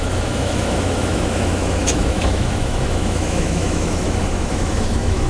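Rubber-tyred automated airport people-mover train running through its tunnel, heard from inside the car as a steady low rumble that grows a little louder toward the end as it picks up speed. A couple of light clicks come about two seconds in.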